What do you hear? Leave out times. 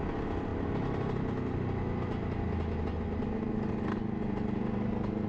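Kawasaki Ninja motorcycle engine running while the bike is ridden along, heard from the rider's seat.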